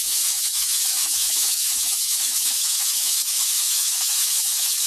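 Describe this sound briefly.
Beef steak slices sizzling in a pan of hot sauce: a steady hiss with scattered small pops and crackles.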